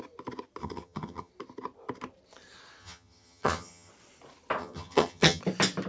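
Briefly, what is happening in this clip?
Irregular clicks, taps and knocks of hands and a tool handling a lawnmower's plastic recoil starter housing.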